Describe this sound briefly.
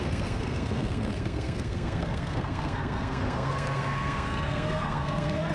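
Racing kart's two-stroke engine heard onboard.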